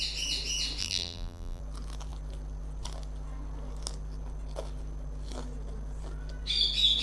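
A bird chirping in two quick rapid-fire bursts of high notes, one at the start and one near the end. Between them come faint clicks of chewing and eating by hand.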